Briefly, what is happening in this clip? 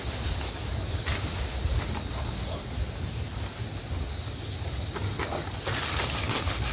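An insect chirping steadily in an even, pulsing high trill over a low rumble of wind on the microphone. A few brief rustling, splashing noises come from the washing.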